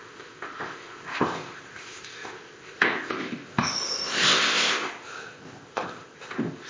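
Cordless drill-driver driving screws into the wooden slats of a flat-pack table frame, in short runs, with knocks and clicks of handling the parts between them.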